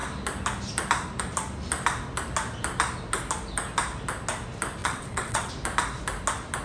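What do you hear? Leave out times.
Table tennis rally in a steady forehand drill.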